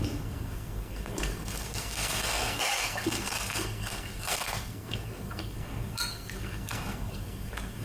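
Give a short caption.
Close-miked chewing and biting of Indian fried bread and chickpea curry.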